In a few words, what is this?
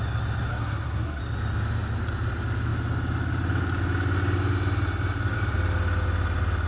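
motorcycle engine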